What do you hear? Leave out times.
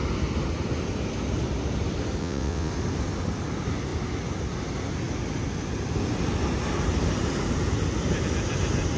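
Wind buffeting the microphone in a steady low rumble over the continuous wash of breaking surf.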